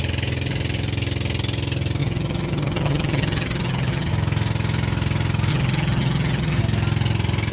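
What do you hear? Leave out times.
Outrigger boat's engine running steadily under way, with the hiss of spray and wind over it.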